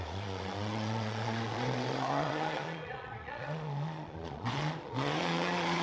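Rough truck's engine running hard on a dirt obstacle course: it holds steady, climbs in pitch, drops sharply about two and a half seconds in, cuts off briefly a couple of times as the throttle is lifted, then climbs again and drops at the end.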